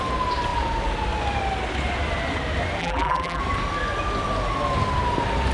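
Emergency vehicle siren wailing, twice in slow cycles: each rises quickly, then falls slowly over about three seconds. Under it runs a steady low rumble of city background.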